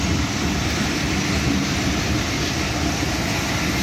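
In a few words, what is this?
train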